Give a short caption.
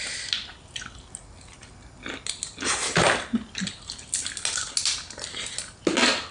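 Close-up eating of boiled crawfish: chewing, biting and sucking, in irregular short bursts.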